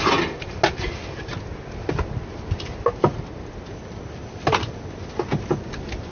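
Split firewood logs clacking against each other as they are picked out of a wheelbarrow and stacked on a woodpile: a rustling scrape at first, then scattered sharp wooden knocks, the loudest about half a second in.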